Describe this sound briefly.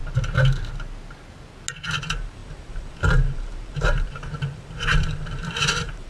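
Sulphur-crested cockatoos and a crimson rosella pecking and scraping at seed in a metal feeding dish.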